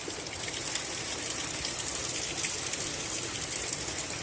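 Rain falling steadily on pavement, lawn and tree leaves during a thunderstorm: an even hiss with a fine patter of drops.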